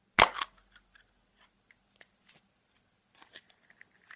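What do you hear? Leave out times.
A yellow plastic Kinder Surprise toy capsule and the small plastic toy parts inside it being handled, opened and set down on a tabletop: sharp plastic clicks and knocks with light clicking and rustling between.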